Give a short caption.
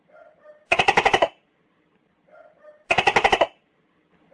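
Tokay gecko calling.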